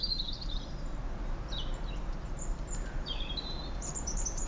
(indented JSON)
{
  "title": "Off Main Street, Helperthorpe, Malton, UK - churchyard soundscape ...",
  "date": "2019-12-29 07:50:00",
  "description": "church yard soundscape ... SASS ... bird calls from ... blackbird ... crow ... robin ... wren ... pheasant ... great tit ... tree sparrow ... long-tailed tit ... coal tit ... collared dove ... chaffinch ... wood pigeon ... treecreeper ... background noise ... dry leaves blown around ...",
  "latitude": "54.12",
  "longitude": "-0.54",
  "altitude": "84",
  "timezone": "Europe/London"
}